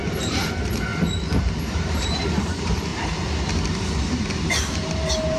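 Keifuku Randen tram running along the track, heard from inside the car as a steady low rumble with a few faint clicks. A steady whine comes in about four and a half seconds in.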